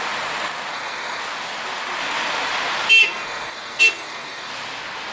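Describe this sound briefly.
Car horns honking in seven short toots, some single and some in pairs.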